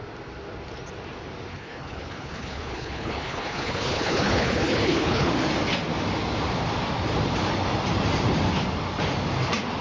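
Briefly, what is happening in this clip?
EF210 electric freight locomotive and its train of container wagons passing on the line.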